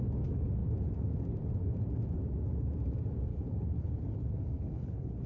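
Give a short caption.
Cabin noise of an Airbus A350-900 rolling on the ground after landing: a steady low rumble from its Rolls-Royce Trent XWB engines and the airframe, slowly getting quieter as the aircraft slows.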